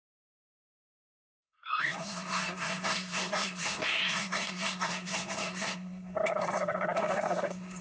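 A spatula stirring and scraping thick palm fruit pulp against a steel pan in quick repeated strokes, starting about two seconds in, over a steady low hum.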